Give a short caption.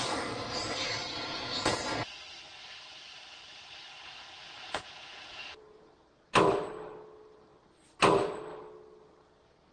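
Oxy-fuel cutting torch (gas axe) hissing as it cuts through rusted bolts on a bulldozer blade.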